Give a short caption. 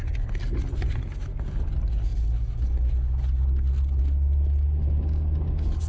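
Jeep Wrangler TJ driving on a rough dirt road, heard from inside the cab.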